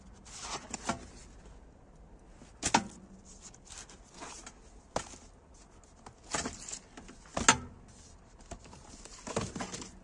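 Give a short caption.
Cardboard sleeves of vinyl LP records being flipped through and shuffled by hand.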